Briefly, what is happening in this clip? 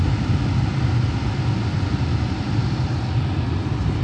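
Car's air-conditioning blower running steadily on recirculation, together with the engine idling, heard inside the cabin.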